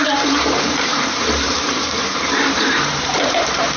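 Potato wedges and sliced onions sizzling in oil in a wok: a steady frying hiss, with a few sharp clicks past the middle.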